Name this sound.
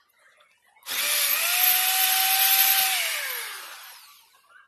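electric drill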